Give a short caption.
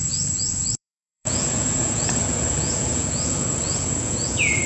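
Outdoor insect chorus.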